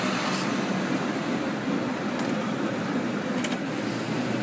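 Steady rumble of a moving San Francisco cable car, with a few short sharp clicks.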